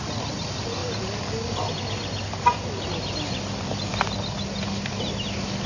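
Outdoor ambience: rows of faint, short, high bird chirps over a steady low hum, with a sharp click about two and a half seconds in and a smaller one about a second and a half later.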